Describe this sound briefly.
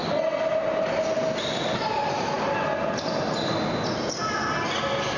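Basketball shoes squeaking on a gym floor, many short overlapping squeaks at different pitches, with a basketball being dribbled, echoing in the gym.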